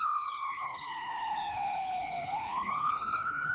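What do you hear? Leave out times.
Ambulance siren in a slow wail.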